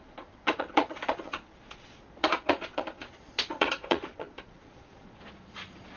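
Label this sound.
tool handling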